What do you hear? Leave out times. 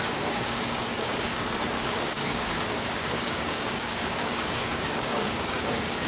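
Heavy rain pouring down steadily, with a few scattered light ticks.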